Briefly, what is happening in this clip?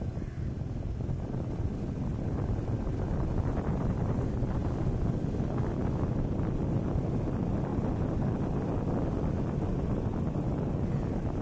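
TVS Apache RTR 180 motorcycle's single-cylinder engine running at a steady cruise, with wind noise on the microphone.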